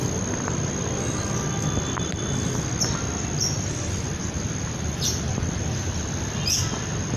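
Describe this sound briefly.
Small birds chirping and tweeting in short, scattered calls over the steady, unbroken high trill of insects, with a steady low rumble underneath.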